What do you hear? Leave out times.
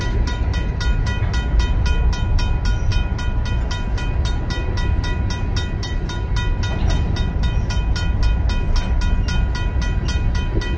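Union Pacific freight train of covered hopper cars rolling past with a steady low rumble from the wheels on the rails, while a RACO mechanical crossing bell rings with rapid, even strikes.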